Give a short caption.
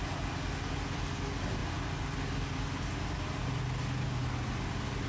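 Steady low mechanical hum.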